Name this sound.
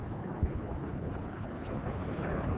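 wind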